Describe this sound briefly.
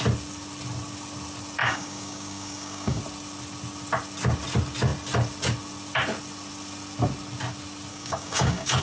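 Kitchen knife cutting bell peppers on a wooden chopping board: irregular knocks of the blade on the board, some in quick runs. A steady faint hum lies beneath.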